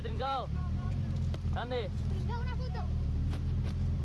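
A car engine running as a steady low hum that grows stronger about a second in, with several short voice calls over it.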